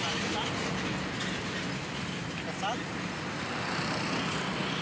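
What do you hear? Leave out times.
Road traffic on a city avenue.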